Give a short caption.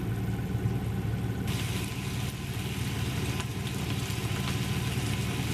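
Mushroom sauce simmering and reducing in a frying pan on an induction hob, over a steady low hum.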